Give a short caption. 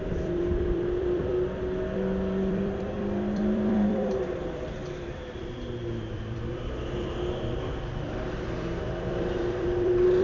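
An engine running steadily over a low rumble.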